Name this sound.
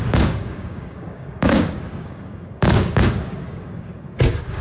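fireworks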